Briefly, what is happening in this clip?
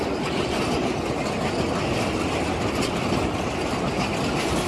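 Narrow-gauge sugar cane train running past, its wagons clattering steadily over the rails.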